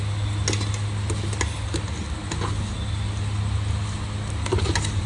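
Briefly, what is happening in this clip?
A hand scooping thick, fluffy urad dal batter out of a steel wet-grinder drum: scattered wet squelches and small clicks against the steel, over a steady low hum.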